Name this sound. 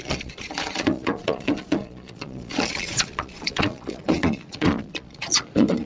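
boat knocks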